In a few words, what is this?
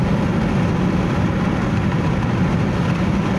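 car interior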